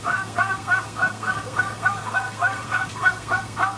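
A man's high-pitched, rhythmic laugh from a viral laughing video, a fast gasping 'hee-hee' repeated about four times a second without a break, sounding almost like a turkey gobbling.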